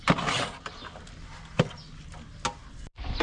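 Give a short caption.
Metal ladle knocking and scraping against a large metal cooking pot while a thick sauce is stirred, in a handful of irregular sharp knocks.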